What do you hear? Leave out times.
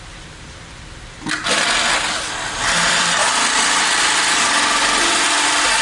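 TOPAFF 1591-BL post bed, roller-feed industrial sewing machine sewing.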